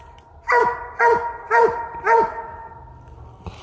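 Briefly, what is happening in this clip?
Hunting hound barking treed, in short repeated barks grouped in bursts of two to four with pauses between: the bark that signals its quarry is up the tree.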